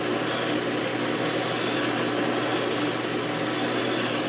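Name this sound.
file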